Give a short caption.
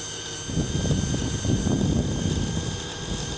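Align T-Rex 600 nitro RC helicopter's glow engine and rotors spooling up.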